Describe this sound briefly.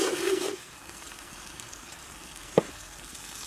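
Metal ladle scraping and stirring onions frying in a metal pot, in quick runs of strokes over a steady sizzle.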